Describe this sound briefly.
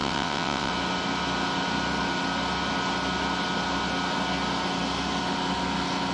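Vertical turning lathe running steadily while its tool cuts a groove in a large metal ring: an even machine hum with several steady tones over a low, regular throb.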